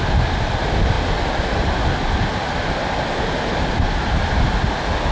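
Creek water rushing steadily, with a few brief faint knocks.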